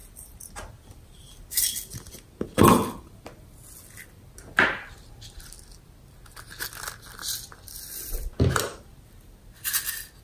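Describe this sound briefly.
Small plastic toy cases being handled, clicked open and tapped, with their contents shaken out onto slime: a string of separate clicks, taps and crackly rustles with short gaps between them.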